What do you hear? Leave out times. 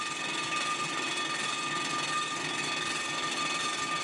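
Blockmaster 85B surfacer's spinning cutter head milling the cast-iron deck of an AMC 258 inline-six block on a light 0.002-inch pass: a loud, steady machining noise with a constant whine.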